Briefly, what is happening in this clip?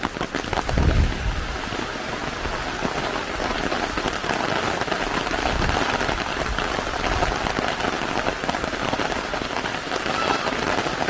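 Rain falling steadily as a dense patter of drops.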